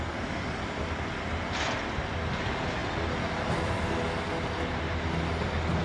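Heavy-machinery diesel engine running steadily with a low drone during a crane lift of a backhoe loader, with a short hiss about two seconds in.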